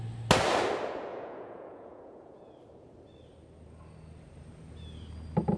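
A single rifle shot from a 6.5 Creedmoor bolt-action Ruger American Predator, a sharp crack that echoes away over about two seconds. Faint bird chirps follow, and two quick clicks come near the end.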